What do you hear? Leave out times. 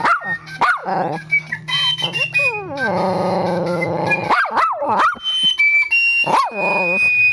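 A dog howling and yipping along to high flute notes, its howls sliding up and down in pitch.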